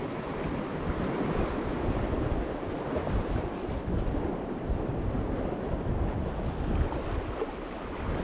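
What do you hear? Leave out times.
Sea surf and waves washing steadily, with wind buffeting the microphone in a low, fluttering rumble.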